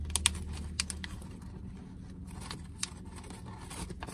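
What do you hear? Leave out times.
Handling noise from 3D-printed plastic mask clips being fitted onto a folded paper towel: irregular sharp plastic clicks and snaps with soft paper rustling in between.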